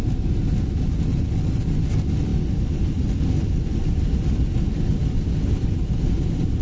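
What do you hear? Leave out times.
Jet airliner's engines and airframe heard from inside the cabin during the takeoff roll and liftoff: a loud, steady rumble with a faint steady hum above it.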